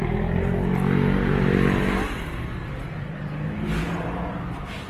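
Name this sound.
vehicle engine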